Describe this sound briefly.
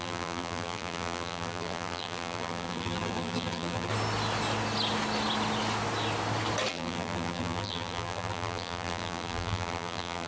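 Outdoor ambience of faint, scattered bird chirps over a steady low hum, broken by two sharp knocks.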